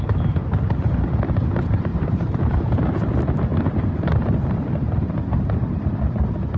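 Dense barrage of aerial firework shells bursting, a continuous low rumble of booms with many sharp cracks over it.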